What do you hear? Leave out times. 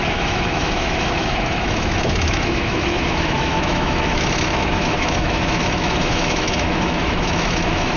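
Inside an express coach cruising at highway speed: a steady mix of engine hum and tyre and road noise, the engine's tone drifting slowly in pitch. A few short knocks from bumps cut through.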